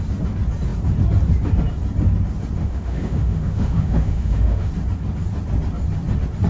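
Railway carriage running along the track, heard from on board: a steady low rumble with occasional clicks of the wheels over rail joints.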